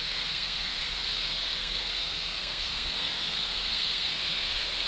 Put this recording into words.
Ecological Park, Walking along the stream